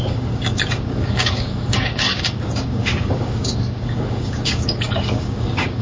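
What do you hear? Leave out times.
Small drips, squishes and splashes of water as a squeeze bottle sucks up and squirts concentrate in a plastic gold pan, as short irregular clicks and trickles over a steady low hum.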